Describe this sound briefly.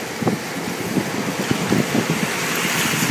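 Strong storm wind blowing in gusts, buffeting the microphone with many short low thumps over a steady rush.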